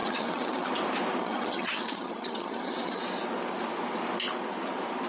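A metal spoon clinking and scraping against a bowl a few times as someone eats from it, over a steady background hiss.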